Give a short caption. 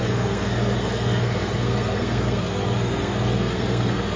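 Steady low hum of the refrigeration compressor that chills an ice-cream-roll cold plate, with a slow, regular throb in its low tone.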